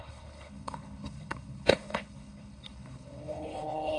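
A few sharp knocks on a tennis court, a tennis ball being struck or bouncing, the loudest about two seconds in, over a steady low hum. Near the end a short held voice sound.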